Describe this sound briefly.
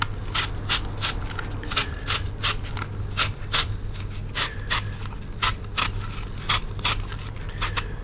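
Speed peeler shaving the skin off a Granny Smith apple: short scraping strokes in quick, uneven succession, over a low steady room hum.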